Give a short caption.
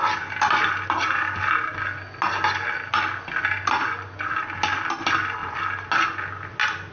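Peanuts being roasted in a pan and stirred with a steel spoon.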